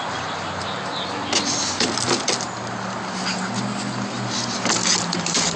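Sharp plastic clicks and knocks as a dog mouths and drops a plastic frisbee on the dirt, a few scattered taps with a cluster near the end, over a low steady hum.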